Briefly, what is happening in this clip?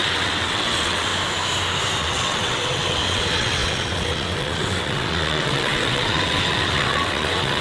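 Boeing F/A-18 Hornet jet engines running with a steady loud noise and a high whine that slowly rises.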